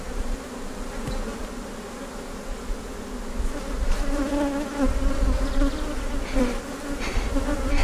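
Honeybees buzzing steadily around an opened hive. From about six seconds in, a bee smoker's bellows is puffed repeatedly, about one short puff every 0.7 seconds.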